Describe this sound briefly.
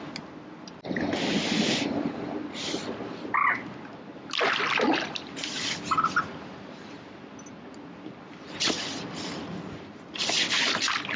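A hooked fish splashing and thrashing at the water's surface in irregular bursts as it is played on a pole close to the bank.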